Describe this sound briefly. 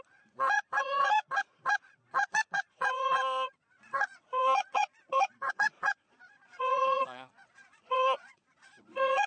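Hand-blown Canada goose call worked in quick runs of honks and clucks, loud and close, with brief pauses between runs, imitating a flock of honkers to draw geese in.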